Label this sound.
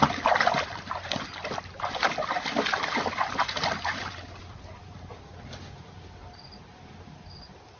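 dog splashing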